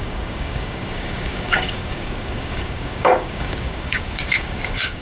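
Blended scotch being poured into a cocktail shaker of ice: a quiet pour, then several sharp clinks, one about halfway through, a quick run of them and one more near the end.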